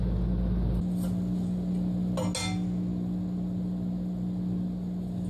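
Steady low hum with two quick, light clicks of wood knocking on wood about two seconds in, as a pine bench leg and stretcher strip are handled for marking.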